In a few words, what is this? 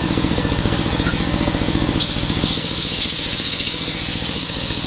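table saw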